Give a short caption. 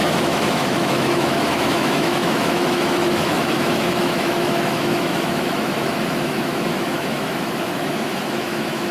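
Renfe regional train pulling away along the platform: a steady rumble with an even hum.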